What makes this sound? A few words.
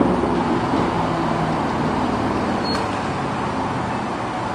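traffic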